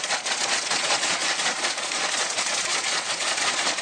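Omelette eggs sizzling and crackling in a hot frying pan, a dense, steady hiss full of fine crackles.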